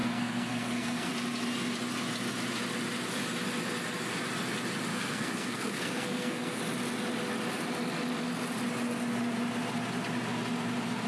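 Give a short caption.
John Deere S550 combine harvester running steadily while cutting and threshing wheat, its diesel engine and machinery giving a constant hum of unchanging pitch.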